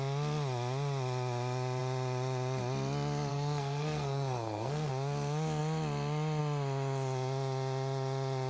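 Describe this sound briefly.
Stihl 044 two-stroke chainsaw running at high revs while cutting through a downed tree trunk.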